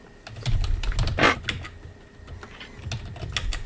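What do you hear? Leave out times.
Typing on a computer keyboard: irregular keystrokes, some in quick clusters, as a chat message is typed.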